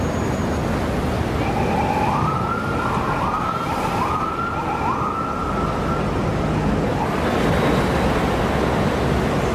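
Emergency vehicle siren wailing in about four repeated rising sweeps, starting about two seconds in, with a fainter sweep near the end, over steady surf noise.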